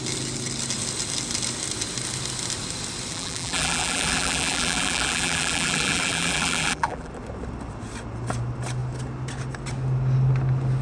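Water from a garden hose spray nozzle rushing into a black ABS pipe tank through its fill port, getting louder about three and a half seconds in, then cut off sharply with a click about six and a half seconds in. After that, a low steady hum and small clicks and taps as the fill cap is handled.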